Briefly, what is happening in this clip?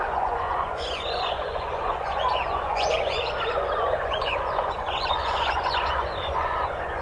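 Dense chorus of many overlapping animal calls chattering continuously.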